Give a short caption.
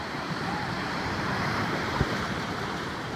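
Ocean wave breaking and washing through the shallows.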